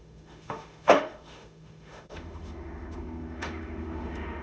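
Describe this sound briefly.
Kitchen cupboard doors being opened and shut.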